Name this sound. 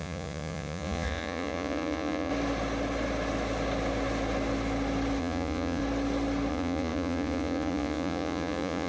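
excavator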